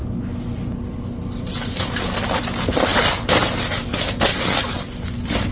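Aluminium foil crinkling and crumpling as a hamburger is wrapped by hand. It starts about one and a half seconds in, with a few louder crackles in the middle.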